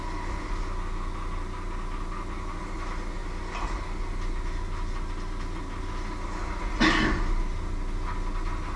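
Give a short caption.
Electric hand mixer running steadily, its beaters working a mixture in a stainless steel bowl.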